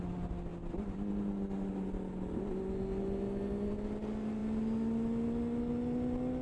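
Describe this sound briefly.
Yamaha FZ6's 600 cc inline-four engine running under way over a steady rush of wind noise.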